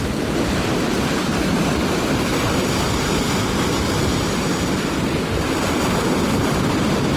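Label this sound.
ocean waves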